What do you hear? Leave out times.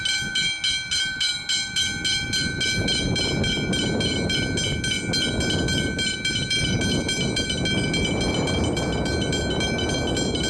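Level crossing warning bells ringing rapidly and steadily throughout. Underneath, a V/Line VLocity diesel railcar train passes the crossing.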